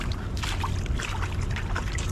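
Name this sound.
handling noise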